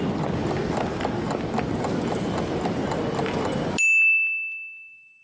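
Countdown timer ticking over a soft background noise, then a single bright bell-like ding about three and a half seconds in that rings out and fades, signalling that time is up.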